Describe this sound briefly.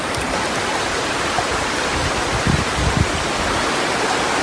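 A stream running among boulders, a steady faint rushing hiss.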